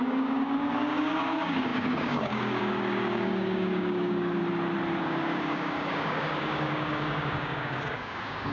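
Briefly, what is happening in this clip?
High-performance sports car engines accelerating hard one after another, each engine note climbing steeply in pitch, with sudden changes from one car to the next.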